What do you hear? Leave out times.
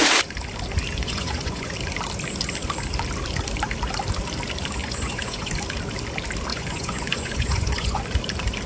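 Water trickling and pouring over rocks in a small mountain waterfall and stream: a steady, fairly quiet splashing with many small drips.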